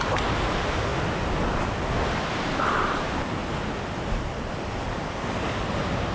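Steady wash of ocean surf, with wind on the microphone.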